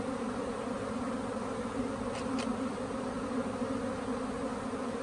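A swarm of honey bees buzzing as it flies around and settles back onto its cluster: a dense, steady hum of many wingbeats.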